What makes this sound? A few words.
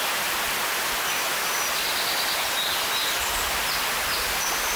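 outdoor ambience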